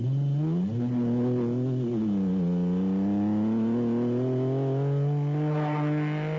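Engine of a Mitsubishi Pajero off-road race car running hard as it drives past. The engine note dips and climbs, then rises steadily for the last few seconds before cutting off abruptly near the end.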